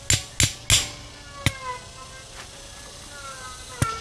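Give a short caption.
Knife blade knocking on the top of a bamboo stake, driving it into packed soil as a peg for a wild chicken snare.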